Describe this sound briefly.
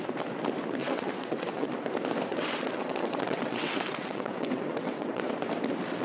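Fireworks and firecrackers going off without pause: many overlapping bangs and crackles.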